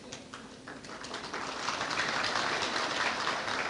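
Audience applauding: a few scattered claps at first, building from about a second in into steady applause.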